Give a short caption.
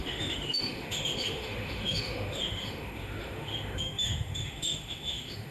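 Pottery bell wind chimes clinking and ringing.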